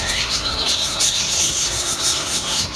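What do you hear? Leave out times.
Small birds chirping continuously: a dense run of short, high-pitched chirps and little rising tweets.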